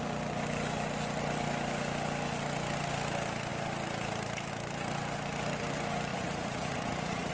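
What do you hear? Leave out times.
Petrol engine of a remote-controlled oil-electric hybrid mower running steadily as the mower cuts through tall grass and weeds.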